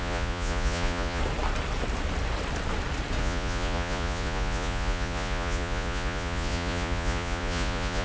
morning rain - morning rain, st. gallen
light rain on leaves, terrace, metal table. recorded aug 15th, 2008.
Saint Gallen, Switzerland